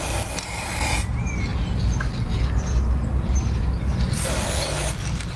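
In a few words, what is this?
spray can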